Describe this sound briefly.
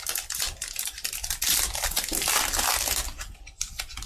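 Plastic trading-card packaging crinkling and tearing as it is handled and opened.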